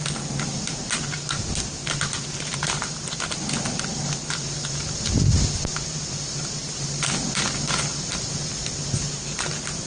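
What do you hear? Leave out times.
A plastic 4-layer Super Square shape-mod twisty puzzle being turned by hand: irregular clicks and clacks as its layers are twisted and snap into place, with short rattling turns.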